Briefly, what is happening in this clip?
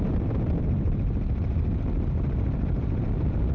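Helicopter noise recorded aboard in flight: a steady, loud rumble of engine and rotor, with a low hum that fades in and out.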